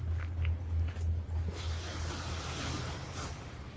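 Wind buffeting the microphone as a low, uneven rumble, with a faint hiss swelling in the middle and a few soft clicks.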